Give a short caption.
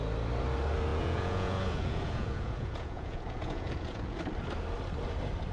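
Trail motorcycle engine running under throttle on a fast sand-and-gravel track.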